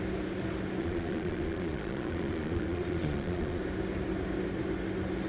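A steady, low mechanical hum from a running motor, fading out right near the end.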